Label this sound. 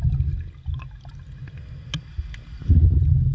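underwater water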